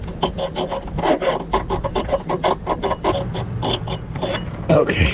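Razor blade scraping paint off a car-body ground mounting plate in quick, even strokes, about five a second, baring the metal so the ground connection makes good contact.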